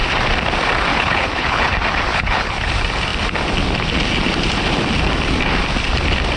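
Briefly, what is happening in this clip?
Skis sliding and scraping steadily over groomed snow on a downhill run, with wind rushing over the microphone.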